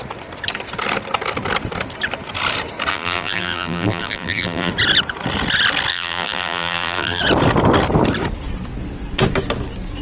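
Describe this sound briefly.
Hand work on a wooden plank with a hand tool: irregular scraping and rubbing.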